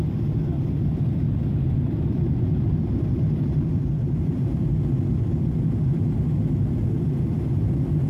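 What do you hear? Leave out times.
Steady low cabin noise of an airliner descending to land: the drone of the jet engines and the rush of air heard from a window seat.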